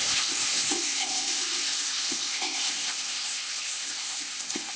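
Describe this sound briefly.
Hot oil sizzling in a metal pot as fried onions, mint, coriander and green chillies are stirred with a slotted metal spatula. The spatula scrapes against the pot now and then.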